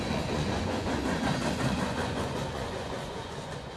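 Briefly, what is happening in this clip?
Empty centerbeam flatcars of a freight train rolling past, steel wheels running over the rails with a loud rumble that swells and dips.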